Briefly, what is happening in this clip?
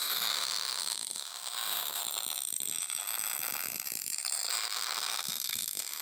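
MIG welding arc crackling steadily as beads are laid on a steel truss on a Dana 60 axle housing.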